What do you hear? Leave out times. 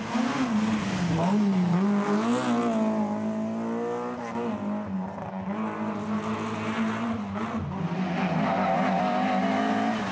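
Rally car engines revving hard, the pitch climbing and dropping again and again through gear changes and braking, with some tyre squeal in the turns.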